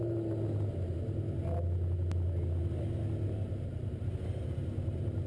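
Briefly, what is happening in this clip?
Acura TL Type-S's V6 engine idling, a loud steady low rumble picked up by a camera mounted on the car's body.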